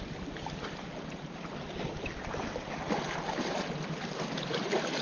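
Sea water washing against the rocks of a breakwater, with wind on the microphone: a steady, fairly quiet wash with no clear rhythm.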